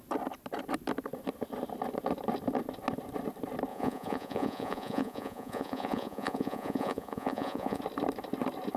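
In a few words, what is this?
motor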